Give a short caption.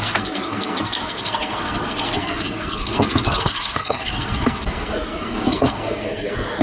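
Fillet knife scraping and cutting along a striped bass's backbone and ribs on a wooden board.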